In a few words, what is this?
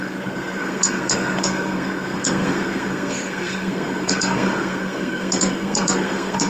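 clicks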